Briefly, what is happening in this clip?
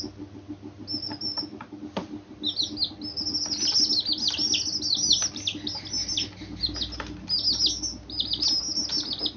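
Young chicks peeping.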